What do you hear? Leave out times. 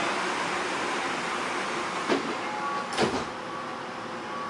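Osaka Monorail 3000-series car doors closing at a station.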